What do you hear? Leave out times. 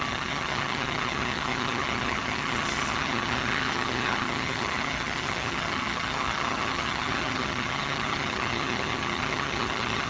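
Diesel engine of a 2003 International 7600 rollback truck running steadily with its hydraulic pump engaged, a steady whine as the tilted bed is lowered back to flat.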